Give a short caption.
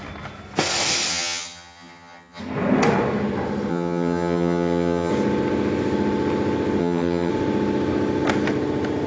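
Pneumatic blister-packing machine.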